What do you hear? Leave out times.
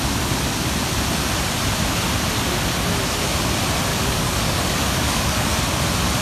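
Athabasca Falls: a large waterfall pouring through a rock gorge, its white water rushing in a loud, steady, unbroken noise.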